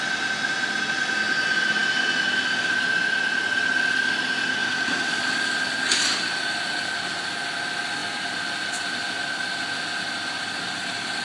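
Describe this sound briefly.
Hardinge HLVH toolroom lathe running steadily, its motor and spindle drive giving a constant high whine over a hum.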